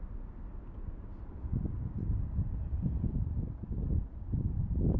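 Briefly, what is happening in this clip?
A steady low rumble of street traffic.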